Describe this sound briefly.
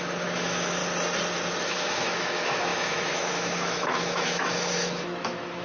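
Steel pipe clamps being set and tightened on a wooden table frame.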